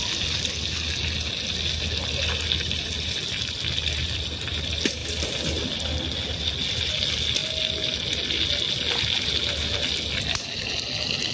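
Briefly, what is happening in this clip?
Battered banana pieces frying in hot oil in a small pan over a wood fire: a steady sizzling hiss with scattered pops and crackles.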